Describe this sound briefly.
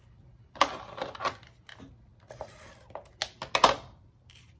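Black satin ribbon being wrapped around a cardstock panel and pressed down by hand: short bursts of rustling and a few sharp clicks.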